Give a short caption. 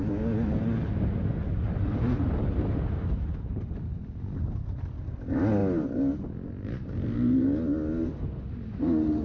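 Dirt bike engine revving hard in repeated bursts, its pitch climbing and dropping again and again as the throttle is opened and closed.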